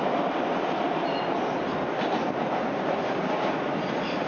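NYC subway R160 car running steadily on the rails, heard from inside the car: a loud, even rumble of wheels and running gear, with a few faint, short high squeals now and then.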